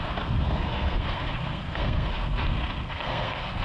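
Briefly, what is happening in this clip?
Mountain bike ridden fast over a rough dirt singletrack: wind buffeting the camera's microphone over the rumble and rattle of the tyres and bike on the trail.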